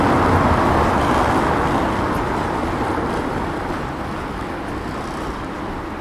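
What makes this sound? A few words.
car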